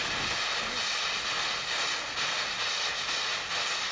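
Steam locomotive moving off slowly, its exhaust hissing out in regular chuffs about twice a second.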